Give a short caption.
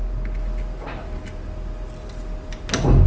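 Small ticks and clicks of soldering tools being handled over a circuit board.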